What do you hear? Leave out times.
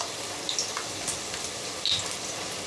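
Egg-dipped chicken and potato kababs sizzling in shallow oil in a frying pan.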